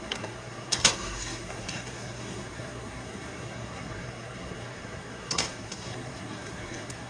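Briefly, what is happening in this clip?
Kitchen utensils knocking and clinking against pots or dishes a few times.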